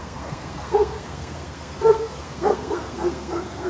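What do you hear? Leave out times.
A dog barking.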